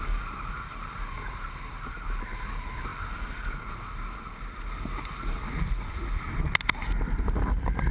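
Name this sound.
wind and water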